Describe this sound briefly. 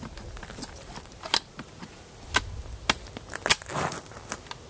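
Metallic clicks and clacks of a PKM machine gun's barrel being fitted back into the receiver and locked in place during reassembly: many sharp, irregular clicks.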